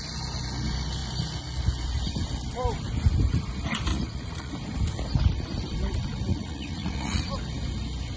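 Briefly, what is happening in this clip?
A barrel-racing mare galloping the barrel pattern on arena dirt, her hoofbeats falling in a quick, uneven run of low thuds as she drives between and turns around the barrels.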